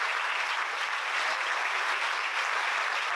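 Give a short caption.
Audience applauding steadily.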